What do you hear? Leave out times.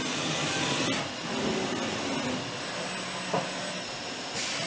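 Hurco VMX42 vertical machining center moving its table through axis traverses.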